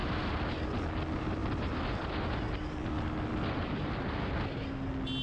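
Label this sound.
motorcycle engine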